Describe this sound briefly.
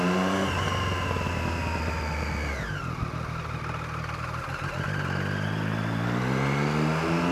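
Motorcycle engine under way.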